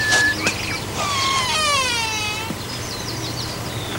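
An arched wooden door on iron strap hinges creaking open: a couple of clicks, then one long creak sinking slightly in pitch over about a second and a half. Faint bird chirps run behind it.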